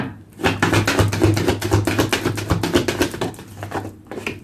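A deck of tarot cards being shuffled by hand: a fast run of papery clicks and flicks, about eight a second, starting with a sharper snap and dying away near the end.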